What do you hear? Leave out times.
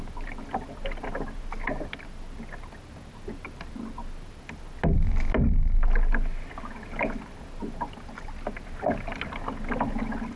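Water lapping and slapping against a plastic kayak hull, with irregular knocks and splashes.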